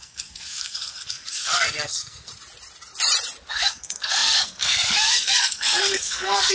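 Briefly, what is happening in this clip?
A 1/10 scale RC rock crawler churning through shallow swamp water and mud, its tyres splashing and spraying.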